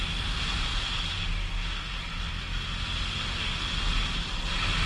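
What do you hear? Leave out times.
Engine of the vehicle carrying the camera, running steadily as it climbs, with wind rushing over the camera that swells and fades.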